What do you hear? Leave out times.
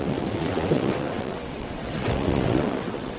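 Ocean surf on a beach.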